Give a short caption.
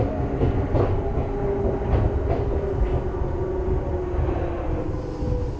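Meitetsu electric train running, heard from inside the driver's cab: a steady rumble with the clack of wheels over rail joints and a few sharp clicks.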